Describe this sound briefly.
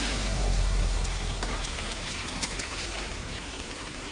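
Steady rushing hiss of a mountain bike being ridden: tyre and wind noise.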